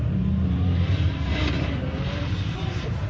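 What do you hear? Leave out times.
A drift car's engine revving up and down through a drift, its note wavering and climbing and falling, with tyre squeal beneath it.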